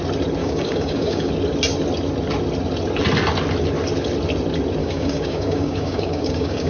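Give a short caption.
Portable mini glassblowing furnace running with a steady rushing noise.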